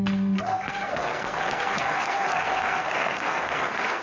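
Studio audience applauding, starting about half a second in.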